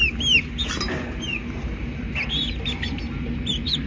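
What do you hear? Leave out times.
A flock of young pullets making many short, high chirping calls and soft clucks while pecking at a papaya, with scattered sharp taps of beaks.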